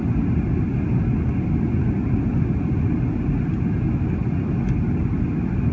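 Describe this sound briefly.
Cabin noise of a Boeing 737 jet airliner on descent, heard from a window seat over the wing: engines and rushing air make a steady, low-pitched noise that does not change.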